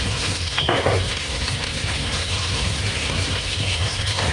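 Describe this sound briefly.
Chicken pieces sautéing with onion and ginger in oil in a wok, a steady frying sizzle.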